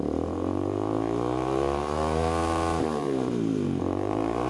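Yamaha Vixion New's 150 cc single-cylinder four-stroke engine revved on the stand through its exhaust: it climbs from idle over about two seconds, drops back about four seconds in, then is revved again near the end. The engine is being revved to check that the charging voltage rises, from about 13 V at idle to 14 V.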